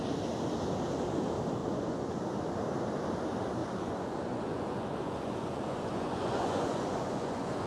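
Ocean surf breaking and washing up a sandy beach: a steady rush of white water that swells slightly about six and a half seconds in.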